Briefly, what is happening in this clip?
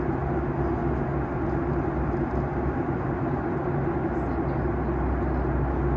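Steady in-flight cabin noise of a Boeing 737-800: a rush of airflow over the fuselage with the low drone of its CFM56-7B engines.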